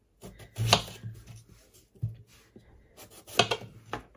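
Kitchen knife slicing through an eggplant and knocking on a plastic cutting board: two sharp chops, one about half a second in and one past the middle, with a few fainter taps between.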